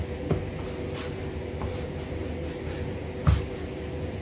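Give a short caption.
Hands rolling a strand of challah dough on a floured wooden board: soft rubbing, with a few light knocks, over a faint steady hum.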